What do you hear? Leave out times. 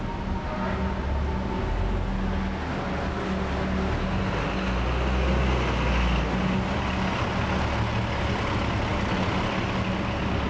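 Street traffic: car and truck engines running and tyres passing.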